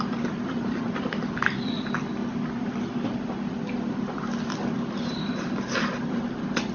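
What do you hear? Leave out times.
A person chewing and biting into a chicken burger, with small wet mouth clicks, over a steady low hum.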